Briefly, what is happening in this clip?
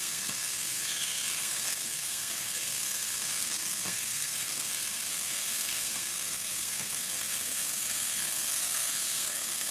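Thin slices of pork sizzling in a hot nonstick frying pan, a steady hiss, as they are stirred around with long wooden cooking chopsticks.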